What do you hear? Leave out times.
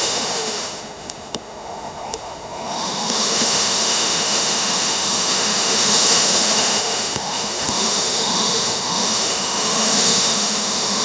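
Motorcycle engine running under way, its pitch gliding up and down with throttle and dropping briefly several times, over a steady rush of wind noise on the camera's microphone.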